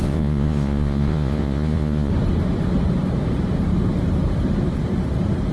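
Steady engine and tyre noise inside the cabin of a Skoda Octavia Scout 1.8 TSI travelling at about 75 km/h: an even low rumble with a steady hum.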